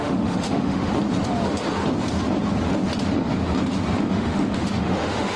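Loud, steady crowd noise: many people talking at once in a dense hubbub, with faint clicks and shuffles mixed in.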